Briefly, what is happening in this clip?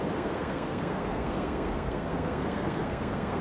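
Whitewater rapids on a large river.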